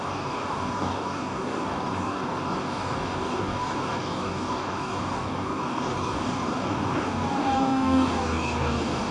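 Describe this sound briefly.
Hydraulic excavator running and digging.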